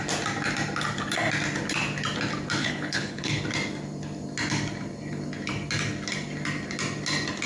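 A spoon stirring in a drinking glass, making light, irregular clinks against the glass a few times a second, as yeast, salt and sugar are dissolved in warm water.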